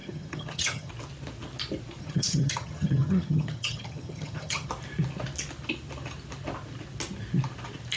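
Close-up chewing of a chewy taffy candy (cherry Now and Later): scattered wet mouth clicks and lip smacks, with a couple of short low hums near the middle.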